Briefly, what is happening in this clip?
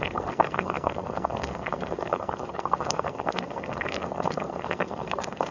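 A pot of spicy red braising broth with radish and onion boiling: a steady, dense bubbling crackle.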